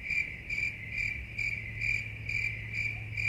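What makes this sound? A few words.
cricket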